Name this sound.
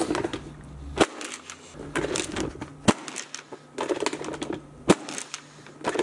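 air blaster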